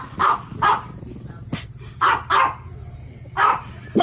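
Pug barking: short barks in quick groups of three, then two, then one or two more.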